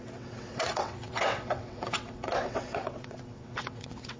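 Irregular light clicks and knocks, about a dozen, from hand and camera handling around the e-bike's controller compartment, over a faint steady low hum.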